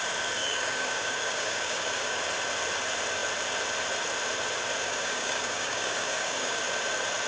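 Dental curing light running with a steady fan-like hiss and a faint thin high whine as it cures light-cured composite through a clear matrix.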